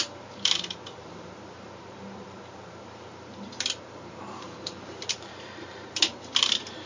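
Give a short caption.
Anderson Powerpole crimp tool clicking as it crimps a contact onto stranded radial wire.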